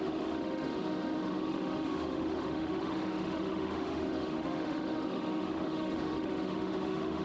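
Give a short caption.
Swaraj 969 tractor engine running steadily at constant revs, driving a four-row silage cutter off the PTO through maize, with a steady hum and the churning noise of the cutter.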